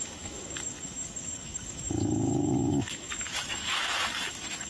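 A single drawn-out animal cry, steady in pitch and just under a second long, a little over two seconds in. Near four seconds in, a short rustle of the plastic bag being handled.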